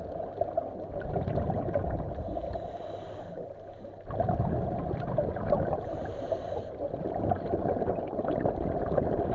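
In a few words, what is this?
breathing underwater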